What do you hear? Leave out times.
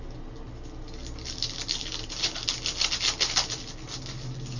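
Foil wrapper of a Panini Select basketball card pack being torn open and crinkled by hand.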